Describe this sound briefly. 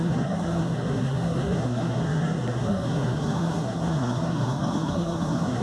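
Old pickup truck's engine idling steadily as it warms up, heard close to the tailpipe.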